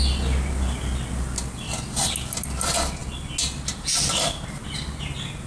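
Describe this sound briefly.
A knife slicing soft ice apple (palm fruit) flesh on a brass plate, the blade clicking and scraping against the metal several times at irregular intervals, over a low steady hum.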